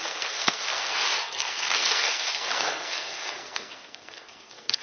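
Close rustling and crinkling that fades after about three seconds, with a sharp click early on and a few more clicks near the end.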